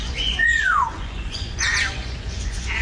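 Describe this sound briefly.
African grey parrot whistling: two falling whistles.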